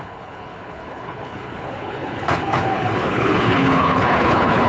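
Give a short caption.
EN98 electric multiple unit approaching and passing close by.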